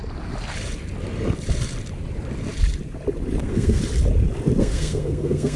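Someone wading through shallow marsh water, splashing with each step in an uneven series, with wind buffeting the microphone.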